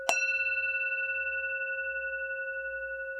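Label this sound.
bell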